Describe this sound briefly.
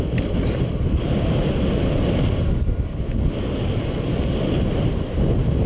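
Wind rushing over the camera microphone of a paraglider in flight: a steady, gusty low rumble of airflow buffeting.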